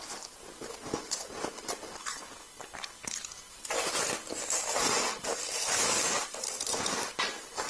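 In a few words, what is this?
ice chewing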